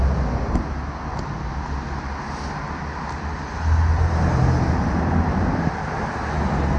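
Street traffic: cars driving past on a city road, with one car passing close and louder about three and a half seconds in.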